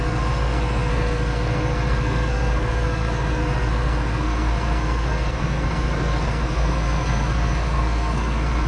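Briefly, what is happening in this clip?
Farm tractor's diesel engine running steadily under load, heard from inside the cab, with a rattly drone.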